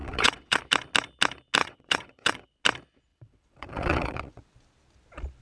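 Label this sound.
paintball marker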